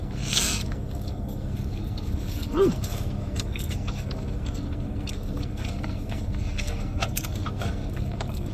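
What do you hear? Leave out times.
Someone eating close to the microphone: chewing and crunching with small scrapes and clicks, over a steady low hum.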